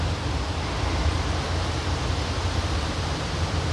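Steady, even hiss with a low hum underneath, unchanging and with no distinct events: background room noise.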